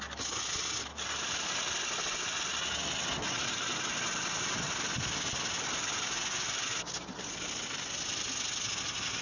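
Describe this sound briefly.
Dry sandpaper, 120 grit, rubbed by hand over the painted car door panel in steady scratchy strokes, taking the thickness off the scratches and dents.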